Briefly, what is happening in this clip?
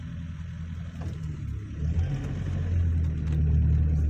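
Safari jeep's engine running with a steady low hum.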